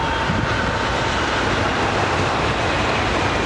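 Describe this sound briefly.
Voith Maxima diesel locomotive approaching and passing, with a whine that slowly falls in pitch.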